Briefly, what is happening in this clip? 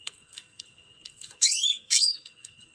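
A cucak ranting, a green leafbird, singing.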